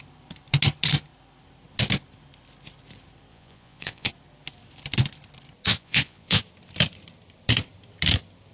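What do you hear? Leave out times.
Lego Technic plastic parts being handled and snapped together: sharp separate clicks and snaps.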